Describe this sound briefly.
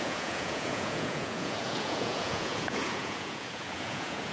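Surf breaking on a beach, mixed with wind.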